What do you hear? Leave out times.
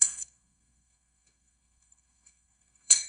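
Metal spoon clinking against the dishes while seasoning sauce is scooped from a bowl onto rice in a pot. Four sharp clinks.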